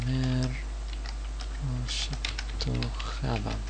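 Computer keyboard typing: a quick run of keystroke clicks as a word is typed out, over a steady low hum.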